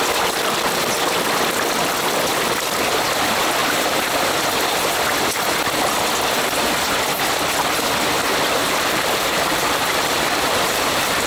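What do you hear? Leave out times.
Loud, steady rain-like splashing and churning of water in an eel tank, as a dense mass of freshwater eels writhes at the surface around lumps of paste feed.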